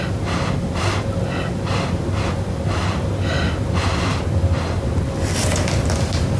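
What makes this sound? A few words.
straw blowing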